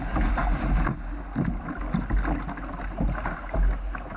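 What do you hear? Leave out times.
River water rushing and splashing close to a GoPro mounted low on a plastic kayak, with irregular knocks and bumps against the hull.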